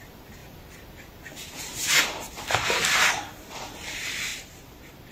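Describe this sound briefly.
A sheet of paper slid and turned on a tabletop.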